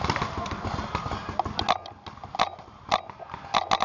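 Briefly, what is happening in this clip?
Paintball markers firing.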